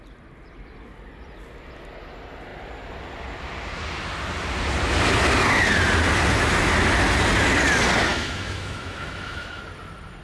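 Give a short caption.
AVE high-speed trains passing at speed.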